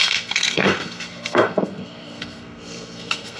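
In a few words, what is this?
spray can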